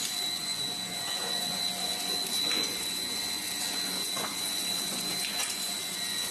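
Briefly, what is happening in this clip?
Twin-screw corn puff snack extruder running in production: a steady machine drone with a high, constant whine over a low hum, and a few light knocks.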